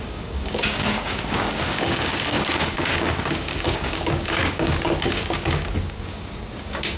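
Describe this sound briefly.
Hands squeezing and crumbling reformed gym chalk, blue-dyed blocks and white snowflake-shaped pieces, in a dense run of dry crunches and crackles with a few short pauses.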